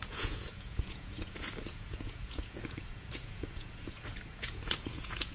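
Close, quiet eating sounds of stir-fried instant noodles: a mouthful drawn in with chopsticks, then chewing with soft wet mouth clicks and a few short slurps.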